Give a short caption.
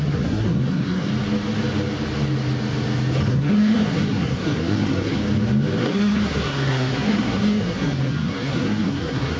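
A 2011 GMC Sierra's engine, heard at the tailpipe through a newly fitted Flowmaster Force II single-outlet cat-back exhaust.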